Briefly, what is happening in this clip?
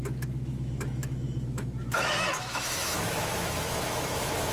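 A steady low hum.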